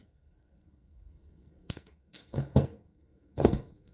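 Metal jewellery hand tools being handled while working wire: four short clicks and knocks in the second half.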